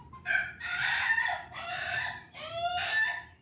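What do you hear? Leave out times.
Roosters crowing.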